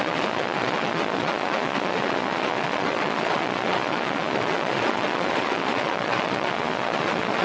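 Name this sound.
stream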